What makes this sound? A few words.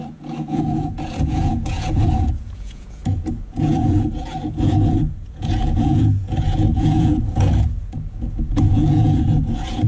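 chainsaw file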